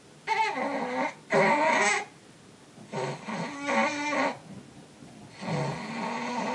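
A baby growling in four drawn-out bursts with short pauses between them, the last running on past the end. The growls may also be straining grunts, as the uploader suspects he is pooping.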